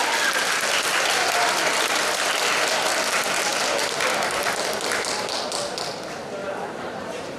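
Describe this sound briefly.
Audience applauding in a hall.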